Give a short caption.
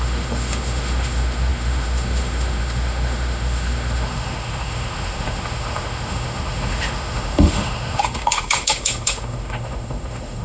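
Kitchen sounds of soup cooking on a gas hob.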